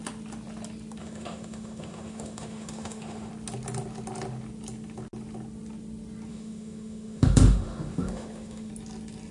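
Blended corn-and-milk mixture pouring from a blender jar through a plastic mesh sieve into a plastic cup: a faint trickle with small clicks over a faint steady hum. About three-quarters of the way in comes one loud thump, the blender jar being set down on the stone counter.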